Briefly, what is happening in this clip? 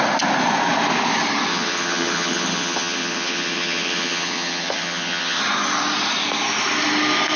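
Steady outdoor background noise.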